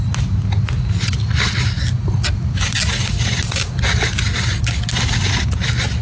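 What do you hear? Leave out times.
Bow drill being worked.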